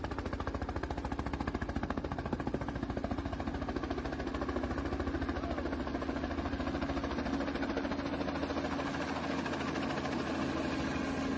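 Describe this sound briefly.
Helicopter in flight.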